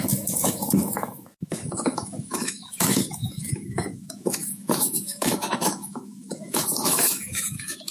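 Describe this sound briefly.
Dry birch bark crackling and crunching in irregular clicks as pieces are handled, broken to fit and pressed against a pot.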